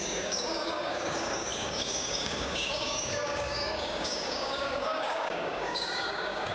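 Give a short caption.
Live basketball game sound on a hardwood court in a large echoing hall: the ball bouncing, many short high sneaker squeaks, and unintelligible voices of players and spectators.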